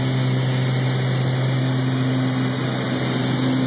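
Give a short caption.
Cessna 310's twin six-cylinder piston engines and propellers droning steadily inside the cabin over rushing air noise on final approach.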